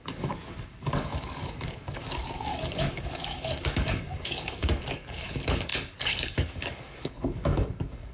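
Half a lemon being squeezed for its juice: a run of irregular small clicks and creaks, with a brief faint squeak.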